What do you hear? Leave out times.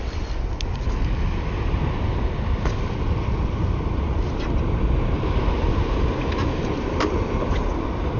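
Steady low rumble of wind on the microphone and water against a small boat's hull, with a few sharp ticks scattered through it from a spinning reel being worked during a micro-jig retrieve.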